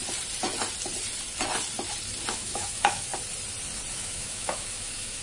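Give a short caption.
Wooden spatula stirring and scraping onions and ginger-garlic paste as they fry in oil in a kadhai, over a steady sizzle.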